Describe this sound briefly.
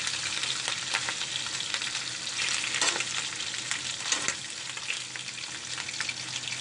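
Pre-boiled pork pieces sizzling as they fry in hot oil in an aluminium wok.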